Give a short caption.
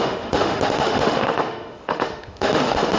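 Cyber Shot consumer firework cake firing its shots.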